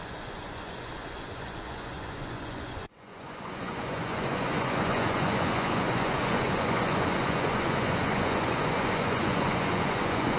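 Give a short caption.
Water rushing over rocks in a small, stony mountain beck: a steady rushing noise.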